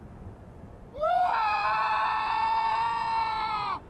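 A long, loud, high-pitched cry from a person's voice, sliding upward about a second in and then held on one steady pitch for over two seconds before cutting off abruptly near the end.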